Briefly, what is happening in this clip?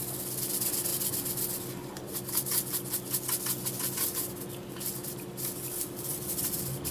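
Dried basil being shaken out of a spice jar through its shaker lid.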